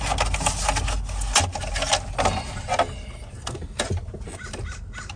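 Clicks and knocks of hard plastic trim and parts being worked loose from a Fox-body Mustang's steering column, with one sharp snap about one and a half seconds in.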